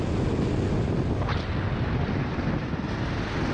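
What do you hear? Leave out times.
Go-kart engine running hard at speed, heard from the seat with wind rushing over the microphone.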